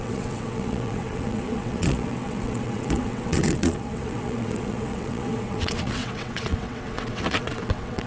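Steady hum of commercial kitchen machinery, with a few sharp knocks and clanks scattered through it, the loudest about one and a half seconds in and just before three and a half seconds in.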